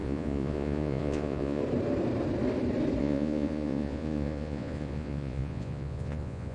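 A steady low rumble that swells about halfway through and then eases off, with a few faint clicks.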